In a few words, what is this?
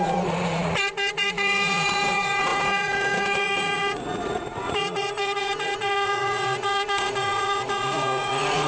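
air horn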